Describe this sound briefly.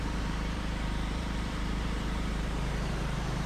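Snow foam lance on a Kärcher K4 pressure washer spraying with a steady hiss, over the running of the washer's pump and the Böhmer-AG WX3800K portable petrol generator that powers it. A low hum shifts pitch a couple of times.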